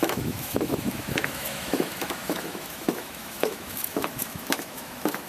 Sound effects > Human sounds and actions
Footsteps on wooden floor.
floor, foot, bridge, walk, wood